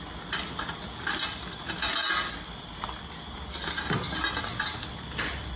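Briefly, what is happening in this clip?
Stainless steel colander clattering against a stockpot as crab legs are tipped out of it, a few light metal clicks and rattles.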